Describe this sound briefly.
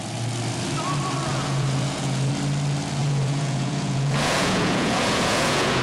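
Monster truck engine running with a steady low tone.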